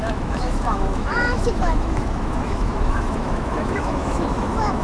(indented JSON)
{
  "title": "Nevskij Prospect, San Pietroburgo, Russia - Walking in Nevskij Prospect",
  "date": "2016-07-26 17:05:00",
  "description": "Binaural recordings. I suggest to listen with headphones and to turn up the volume.\nWalking through Prospect Nevskij, the very heart of St Petersburg.\nRecordings made with a Tascam DR-05 / by Lorenzo Minneci",
  "latitude": "59.94",
  "longitude": "30.31",
  "altitude": "22",
  "timezone": "Europe/Moscow"
}